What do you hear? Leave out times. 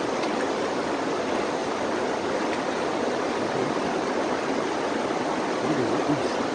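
Shallow rocky stream flowing over stones, a steady, unbroken rush of water.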